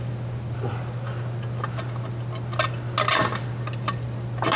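Metal parts and tools clinking and tapping while a supercharger bracket is worked loose from under the car, with a short cluster of clinks about three seconds in and another near the end, over a steady low hum.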